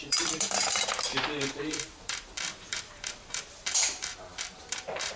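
Wooden backgammon checkers and dice clacking on the board: a quick flurry of clicks in the first two seconds, then scattered single clacks.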